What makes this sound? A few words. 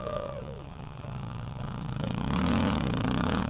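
dirt bike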